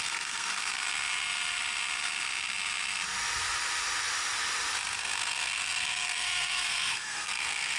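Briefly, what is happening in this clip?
Corded electric drill boring a hole through a hardwood board.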